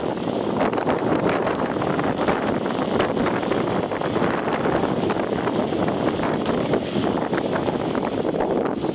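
Wind buffeting the microphone of a camera riding on a moving bicycle, a steady rushing noise, with many small rattling clicks from the ride over a rough road surface.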